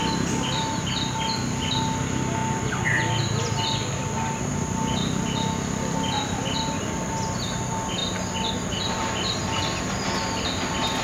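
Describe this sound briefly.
Birds chirping over the low drone of a diesel train approaching.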